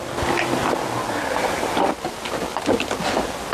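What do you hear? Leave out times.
A screwdriver and knife prying and scraping at a plastic coolant header tank to free its retaining tabs, making scattered clicks, knocks and rubbing of plastic.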